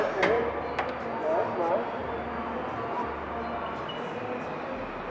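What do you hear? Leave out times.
Several people talking and exclaiming in the background.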